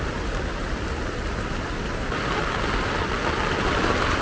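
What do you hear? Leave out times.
Heavy rain falling steadily on paving and trees, with a low rumble underneath.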